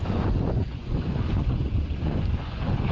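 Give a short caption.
Wind rushing over the camera microphone as a mountain bike rides a dirt trail at speed, with a constant low rumble from the tyres and frequent knocks and rattles from the bike bouncing over the ground.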